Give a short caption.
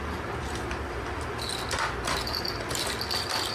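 A plastic toy car handled and knocked on a tiled floor.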